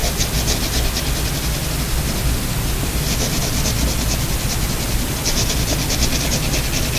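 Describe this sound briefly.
Oil pastel stick scribbling on black drawing paper in quick back-and-forth strokes.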